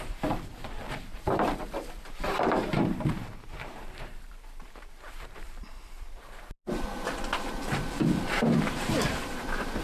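Sponge scrubbing the painted engine lid of a Chevrolet Corvair by hand, in irregular rubbing strokes. After a sudden break about two-thirds of the way through, a few clunks and knocks follow.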